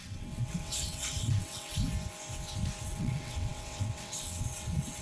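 Aerosol can of degreaser spraying, a hiss of about two seconds and then a second hiss starting near the end, over a low steady hum.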